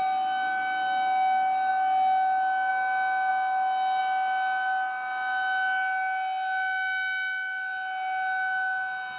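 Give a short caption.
Federal Signal 2001-130 rotating outdoor warning siren sounding a steady, unbroken alert tone, its level swelling and dipping as the turning horn sweeps toward and away.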